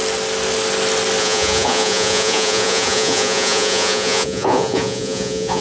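Grated carrot sizzling in a nonstick frying pan as it is stirred and pushed around with a wooden spatula. One sharp knock, the spatula striking the pan, comes about three-quarters of the way through.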